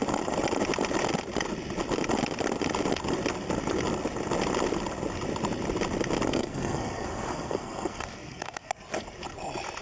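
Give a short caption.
Mountain bike clattering and rattling over a rough dirt trail, picked up through a handlebar camera mount that carries the frame's vibration: a dense rumble broken by frequent sharp knocks.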